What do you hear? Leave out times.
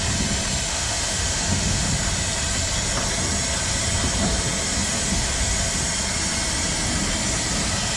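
Steam hissing steadily in the cab of a vertical-boilered steam shunting locomotive as the steam heat valve is opened gently.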